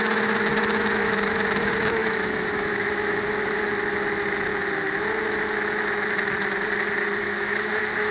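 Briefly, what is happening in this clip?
Racing quadcopter's brushless motors and propellers whining, heard close from the onboard camera.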